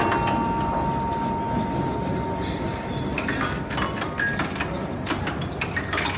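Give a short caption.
Hanging metal tube chimes ringing on after mallet strikes, one note held and slowly fading.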